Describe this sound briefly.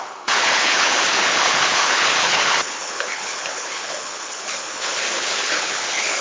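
Makgeolli brewery production noise.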